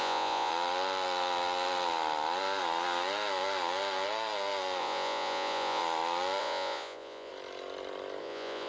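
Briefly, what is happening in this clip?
Chainsaw cutting into a big tree trunk under load, its engine pitch wavering.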